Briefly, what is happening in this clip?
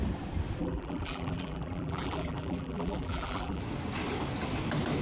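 Meitetsu 1200-series and 1800-series electric train pulling into the platform: wheels clacking over rail joints and a motor whine falling in pitch as it slows.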